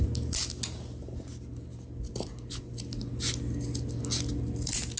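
Steel scissors snipping through folded paper: a few separate sharp snips with small clicks between them, the loudest about half a second in and another near the end.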